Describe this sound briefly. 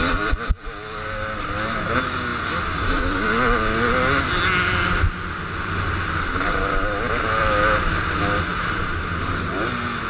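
Motocross motorcycle engine being ridden hard, its revs climbing and dropping again and again through gear changes, with a constant hiss running underneath.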